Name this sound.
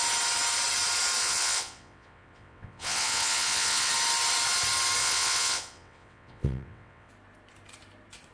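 cordless screwdriver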